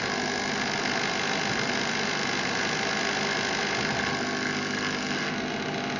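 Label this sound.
hot air gun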